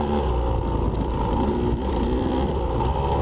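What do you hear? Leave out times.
2015 Husqvarna TE125 two-stroke dirt bike engine revving up and down constantly as the throttle is worked through off-road riding.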